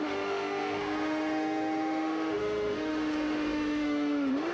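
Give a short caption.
Porsche 910 race car engine heard from inside the open cockpit at racing speed. The engine note climbs steadily and drops sharply at each gear change, several times over, with dips and quick rises as the car brakes and accelerates.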